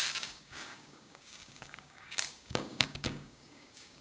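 Handling of a small cotton zip wallet on a table: short rustles of the fabric, then a few sharp light clicks about three seconds in, such as its metal zipper pull and strap clasp tapping.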